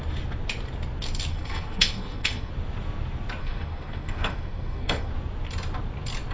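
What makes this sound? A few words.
ratchet wrench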